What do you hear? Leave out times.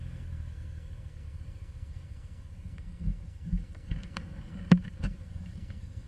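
Trail motorcycle engines running with a steady low rumble.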